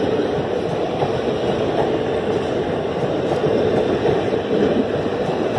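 Passenger coaches of an express train rolling past on the platform line: a steady rumble of steel wheels on the rails, with a few faint clicks.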